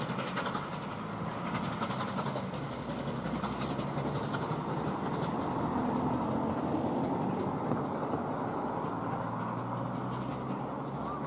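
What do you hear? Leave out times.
Steam locomotive hauling a train: a steady mix of exhaust from the chimney and the run of the carriages' wheels over the rails.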